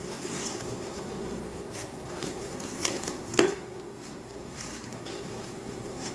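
Fingers rubbing and clicking on the hard plastic shell of an LOL Surprise ball as its two halves are twisted and pried at, a few light scrapes and clicks with the sharpest about three and a half seconds in, over a steady faint hum.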